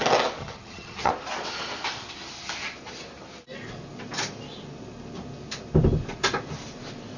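A handful of separate soft clicks and knocks, with a duller low thump about five and a half seconds in.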